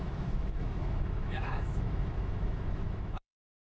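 Steady low road and engine rumble inside a car's cabin at motorway speed, with a brief voice about one and a half seconds in. The sound cuts off suddenly shortly before the end.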